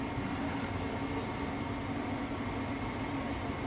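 Commercial kitchen exhaust hood fan running: a steady rushing drone with a constant hum underneath.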